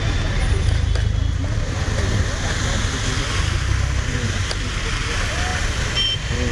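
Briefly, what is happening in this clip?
A vehicle driving through a flooded street, its wheels pushing through the water, with a steady low rumble and a constant splashing hiss; indistinct voices talk underneath.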